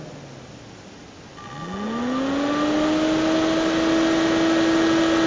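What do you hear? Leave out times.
Stock Y.S. Tech 12-volt brushless cooling fan from an Icom IC-7300, run off a 9-volt battery.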